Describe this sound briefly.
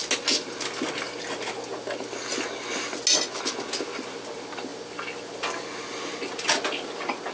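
Steak knife and fork scraping and clicking on a dinner plate while cutting a steak.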